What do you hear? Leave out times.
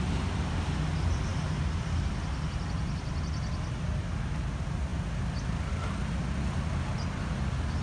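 Street traffic ambience: a steady low rumble of passing vehicles.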